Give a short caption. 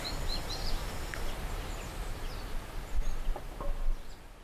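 Outdoor ambience: a steady rushing with an uneven low rumble, and small birds chirping now and then.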